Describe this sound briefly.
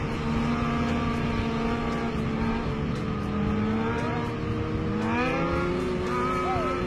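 Sport bike engines running at held throttle while a rider keeps a long wheelie going. Their pitch stays fairly level.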